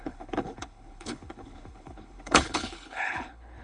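Plastic centre-console trim around a MK3 Ford Focus RS gear shifter being pried loose: a run of small clicks and creaks as its clips give, with one louder snap about two and a half seconds in.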